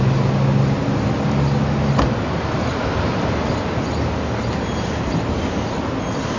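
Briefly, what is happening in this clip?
City street traffic: vehicle engines running and cars passing in a steady hum.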